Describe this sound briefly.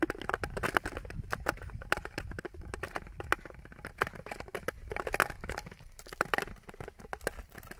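Ice skates striding over clear, new lake ice: scraping blade strokes mixed with many sharp clicks and cracks from the ice.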